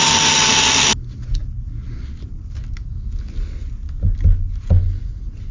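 A small high-speed power tool runs with a steady whine as it cuts through a metal hose clamp whose squeeze tab has broken off, and stops about a second in. After it come scattered light clicks and knocks of the parts being handled.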